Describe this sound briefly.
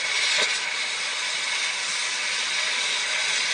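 Oxyacetylene torch flame hissing steadily as it heats a copper heat-exchanger tube for brazing, with scattered brief crackles.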